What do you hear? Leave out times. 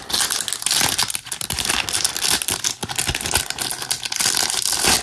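Thin cellophane wrapper around a trading card crinkling and crackling in irregular bursts as fingers pick and pull at it, trying to work the card out.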